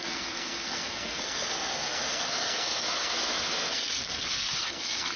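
Aquarium gravel pouring from a sack into a bucket of water: a steady rushing that slowly grows and stops abruptly about four seconds in. After that the gravel is stirred and rinsed by hand in the water.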